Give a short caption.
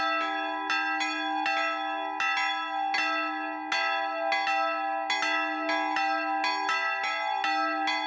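Two bronze bells cast by Schilling & Söhne of Apolda in 1913, tuned to e'' and g-sharp'', swinging and ringing together. Their strokes come thick and steady and overlap, each tone ringing on under the next strike.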